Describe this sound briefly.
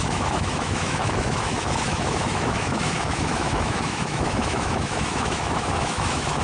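Wind buffeting the microphone over the rush and splash of choppy sea against a moving boat's hull: a steady, dense noise with no pauses.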